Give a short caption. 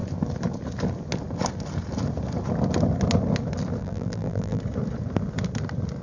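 Open fire burning a canvas-and-rubber plimsoll on a fireplace grate: a steady low noise of the flames with frequent sharp crackles and pops.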